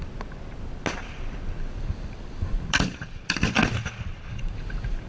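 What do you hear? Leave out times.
Fireworks heard up close from the firing line.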